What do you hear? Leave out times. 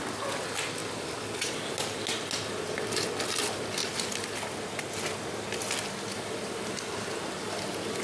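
Food dropped into hot oil in a pan.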